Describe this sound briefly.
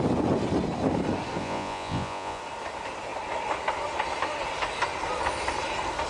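Narrow-gauge steam train running.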